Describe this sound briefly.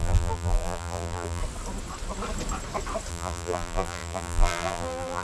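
Chickens clucking: a steady run of short clucks from several birds, over a low rumble.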